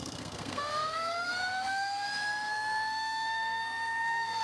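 A siren winds up about a second in, in a slow rising wail, holds near its top pitch, and begins to wind down near the end. Under it, a motorcycle engine idles with a steady low rumble, just fired up.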